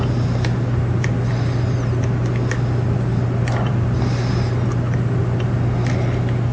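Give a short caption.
Steady low background hum, with faint scattered ticks of a lock pick working the pin stacks of a brass lock cylinder.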